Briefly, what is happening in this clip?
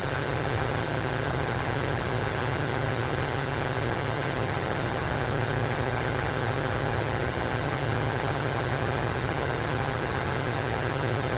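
Steady, unchanging machinery drone of a ship's engine room: a strong low hum with a fainter steady whine above it.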